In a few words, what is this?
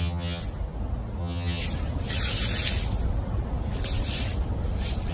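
leaves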